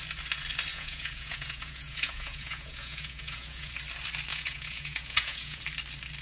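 Two eggs sizzling in a nonstick frying pan on the pan's leftover heat after the electric burner has been switched off: a steady crackling hiss with scattered pops. Occasional soft scrapes come from a silicone spatula being worked between the eggs against the pan.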